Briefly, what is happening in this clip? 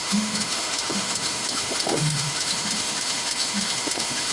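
Cobra Class 4 leather sewing machine stitching heavy holster leather: a run of quick, light clicks and ticks as the needle punches each stitch.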